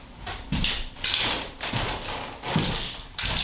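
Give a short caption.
Scattered wooden knocks and scrapes as shiplapped pine floorboards are shifted and set into place on a subfloor.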